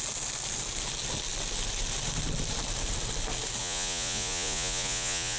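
Panko-breaded grouper fillets sizzling in olive oil on a flat-top griddle at high heat: a steady hiss with scattered small pops and crackles.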